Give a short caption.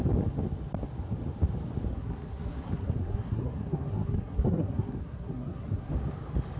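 Wind buffeting the microphone over the low drone of road and engine noise while riding through light street traffic, with a few louder swells as nearby vehicles pass.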